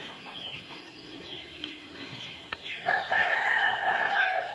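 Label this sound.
chicken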